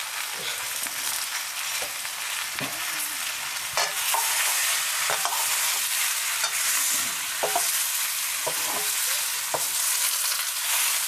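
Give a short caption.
Sliced pumpkin frying in a black wok over a wood fire, with a steady sizzle, stirred with a metal ladle that clinks and scrapes against the pan.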